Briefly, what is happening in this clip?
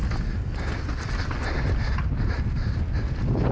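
Wind rushing over the microphone of a rider-mounted action camera as a downhill mountain bike runs fast down a dirt and gravel track. Tyres roll over the loose surface and the bike rattles over bumps, with frequent brief jolts in the noise.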